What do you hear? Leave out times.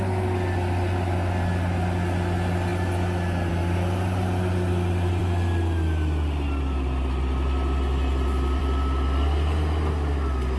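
Bulldozer's diesel engine running hard, its pitch sagging and recovering several times as the load comes on and off.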